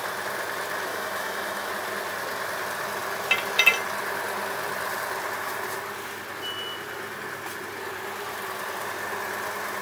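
Steady mechanical background hum, like an engine running nearby, with a couple of short sharp sounds about three seconds in.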